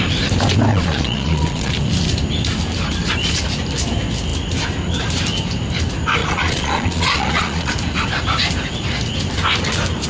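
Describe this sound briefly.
Several dogs, a Siberian husky among them, play-fighting, with scattered short yips and whines and scuffling.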